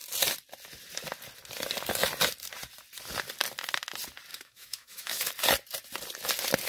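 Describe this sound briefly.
Yellow padded bubble mailer being ripped open by hand.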